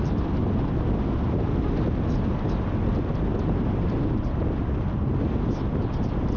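Loud, steady rushing of wind buffeting the microphone; it starts abruptly just after the opening.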